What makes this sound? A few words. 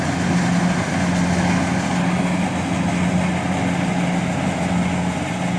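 combine harvester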